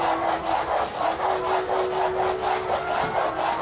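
Graphite pencil scratching back and forth on paper in quick diagonal hatching strokes, an even rhythm of about five strokes a second.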